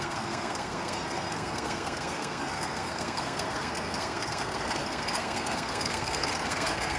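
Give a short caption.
24-spindle wire braiding machine running: a steady, rapid mechanical rattle from the wire carriers circling the hose core.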